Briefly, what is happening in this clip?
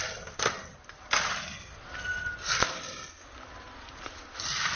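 Bamboo leaves and thin dry stems rustling and cracking as people push through a dense bamboo thicket, with several sharp snaps scattered through.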